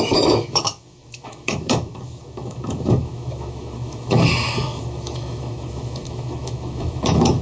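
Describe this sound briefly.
Adjustable wrenches clinking against a threaded water-pipe fitting as it is tightened hard.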